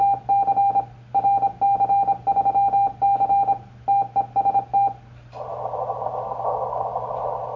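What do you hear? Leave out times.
Morse code CW sidetone from a Yaesu FT-1000MP Mark-V Field transceiver: a steady high beep keyed on and off, sending CQ calls on the 40 m band. Three runs of keying alternate with two short spells of narrow-filtered receiver band hiss as the station listens for a reply. A sharp click comes just before the first call.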